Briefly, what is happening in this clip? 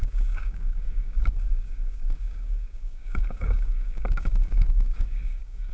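Mountain bike riding down a rough, stony track, heard through a bike-mounted action camera. Steady wind noise buffets the microphone, and continual irregular rattles and knocks come from the bike and camera mount jolting over the bumps.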